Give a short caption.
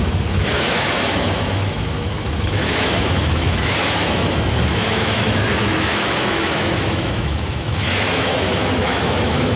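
Monster truck engines running loud and revving in the arena.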